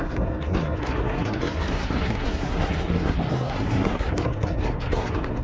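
Wind buffeting the microphone of a camera on the roof of a fire engine moving at highway speed: a loud, steady low rumble with constant rapid fluttering.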